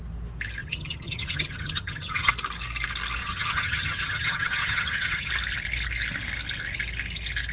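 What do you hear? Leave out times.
Used engine oil draining from a loosened spin-on oil filter, streaming and dripping.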